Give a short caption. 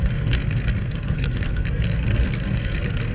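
Cabin noise of a Boeing 737-800 airliner on approach with its flaps extended: a steady rush of jet engines and airflow with a deep rumble.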